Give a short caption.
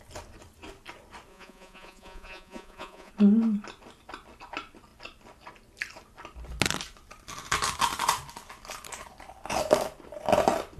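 Close-miked biting and chewing of crispy fried chicken drumsticks, with crackling crunches of the battered crust.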